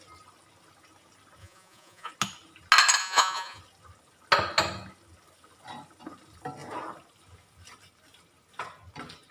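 Cookware clatter: clicks and knocks of a bowl and utensils against a frying pan, loudest about three seconds in, then a wooden spatula scraping in the pan as it stirs the meat.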